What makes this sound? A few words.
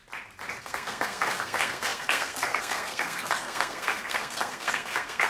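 audience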